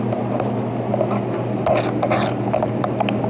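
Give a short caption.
Handling noise from a handheld camera being moved about.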